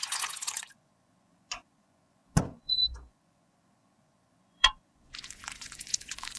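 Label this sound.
liquid pouring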